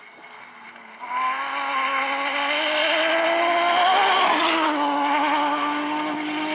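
Off-road rally buggy's engine running hard as it passes close by on a gravel track. The engine comes in loud about a second in, its pitch rising as it nears and dropping as it goes past about four and a half seconds in, then holding steady as it pulls away.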